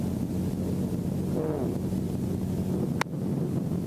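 Helicopter engine and rotor running with a steady drone. A faint voice comes in about two seconds in, and a single sharp click sounds just after three seconds.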